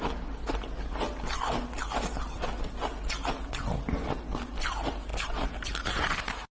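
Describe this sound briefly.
Frozen shaved ice being bitten and chewed close to the microphone: a dense, rapid run of loud crunches and cracks as the icy chunks break between the teeth, over a steady low hum.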